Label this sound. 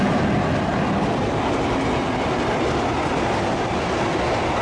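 freight train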